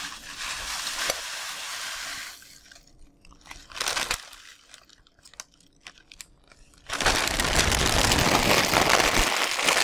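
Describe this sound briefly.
Fruity Pebbles rice cereal poured from a plastic bag into a glass bowl.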